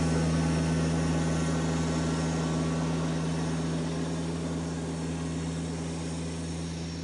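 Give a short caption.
Kubota BX1870 sub-compact tractor's three-cylinder diesel engine running steadily while plowing.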